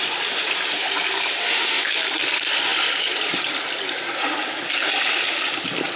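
Steady rush of water churned beside a slowly motoring sailing yacht, mixed with wind noise, with a couple of light knocks about two seconds in.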